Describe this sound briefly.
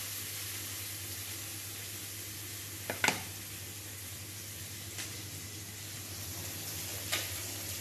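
Chopped vegetables frying in oil in a metal kadai on a gas burner, with a steady sizzle and a low hum underneath.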